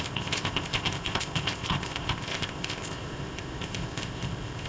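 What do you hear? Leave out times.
Irregular small clicks, taps and scrapes of a screwdriver and hard plastic as screws are driven into the plastic giggle box of a Tickle Me Elmo toy, with a few louder knocks, over a low steady hum.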